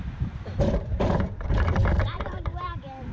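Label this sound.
pumpkin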